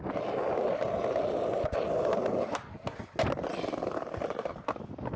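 Skateboard wheels rolling over brick pavers with a steady rumble, then the sharp pop of the tail about three seconds in and the board landing about half a second later, a landed pop shove-it, after which the rolling goes on more quietly.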